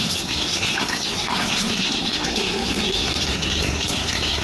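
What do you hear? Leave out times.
Besan-battered potato slices deep-frying in hot oil: a steady sizzle with scattered pops and crackles.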